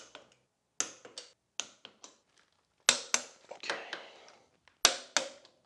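A socket wrench clicking sharply in groups of two or three, with a slight metallic ring, as the motorcycle's rear shock and final drive bolts are tightened and torqued.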